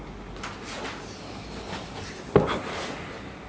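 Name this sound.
handling noise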